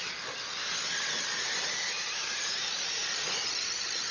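A pack of RC short course trucks racing on a dirt track: a steady, high-pitched whine of their motors and drivetrains, several at once, with the hiss of tyres on dirt.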